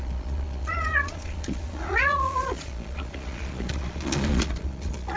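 Domestic cat meowing three times: a short meow about half a second in, a longer one that rises and then holds, and a third starting near the end. A brief rustle comes in between.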